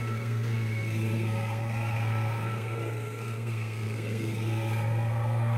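A 1994 Kirby Generation 4 upright vacuum cleaner running steadily as it is pushed over carpet, a constant motor hum with a fainter higher whine. It runs normally; the odd noise it makes only comes at shut-off.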